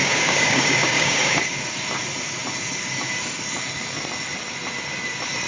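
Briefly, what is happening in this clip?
Sawmill saw running with a steady high whine and hiss.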